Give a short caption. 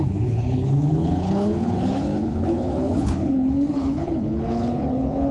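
A car engine accelerating hard.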